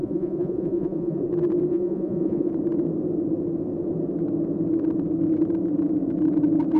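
Low, steady droning rumble of a dark horror ambience, with faint scattered crackles that grow busier and a higher tone that comes in near the end.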